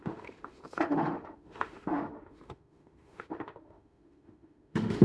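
Cubes of raw butternut squash being scooped by hand off a wooden cutting board and dropped onto a metal sheet pan: a few soft scrapes and knocks, then a louder clatter near the end.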